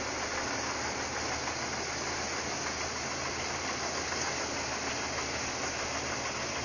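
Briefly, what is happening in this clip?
Rice threshing machine running steadily as rice sheaves are fed in: a low, even engine hum under a constant rushing noise.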